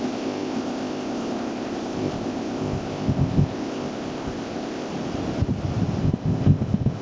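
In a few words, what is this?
flowing water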